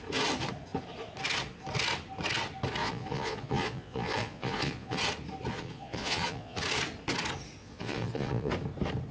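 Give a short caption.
A flat spreader scraping and rubbing wet wood glue across a plywood panel in quick repeated strokes. A bird chirps faintly in the background now and then.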